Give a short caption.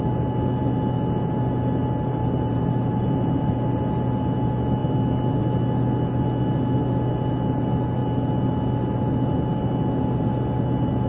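Steady cabin noise inside an Embraer ERJ-145 in its climb, from its two rear-mounted Rolls-Royce AE3007 turbofans: an even hum with a thin steady whine above it.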